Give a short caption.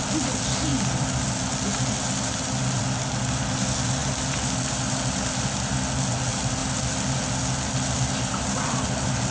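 Salmon frying in a pan, a steady sizzle, with a steady low hum underneath.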